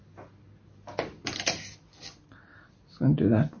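A woman speaking a few words near the end, after short rustling noises about a second in.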